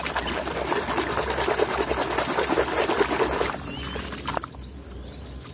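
Splashing and sloshing of muddy water as a small plastic toy truck is swished through it and washed by hand. The splashing runs hard for about four and a half seconds, then drops to a few lighter splashes.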